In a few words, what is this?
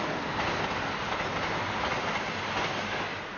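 train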